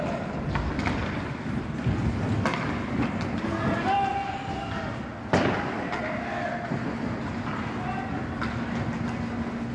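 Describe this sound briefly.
Ice hockey play on an indoor rink: skates scraping on the ice and repeated sharp clacks and thuds of sticks, puck and boards, with one louder knock late on. Players' voices call out over a steady low hum.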